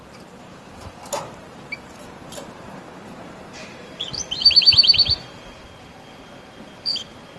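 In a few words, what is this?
canary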